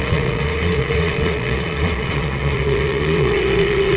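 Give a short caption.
Mercury Sport Jet's 175-horsepower two-stroke engine running under way, its note falling slowly as the throttle eases.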